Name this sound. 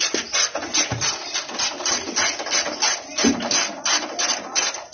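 ratchet wrench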